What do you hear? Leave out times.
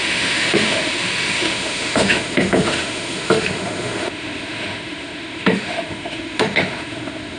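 Shiitake mushrooms frying in soy sauce in a non-stick pan, sizzling steadily while a wooden spatula stirs them with about eight short scrapes against the pan.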